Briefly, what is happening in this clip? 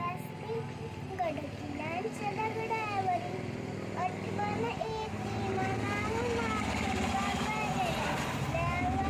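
A young girl singing alone without accompaniment, her voice wavering up and down in a tune.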